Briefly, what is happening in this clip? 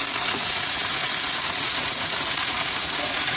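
Birria tacos and tortillas sizzling steadily as they fry in rendered beef fat on a stovetop griddle.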